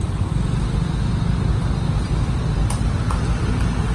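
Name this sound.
ambient noise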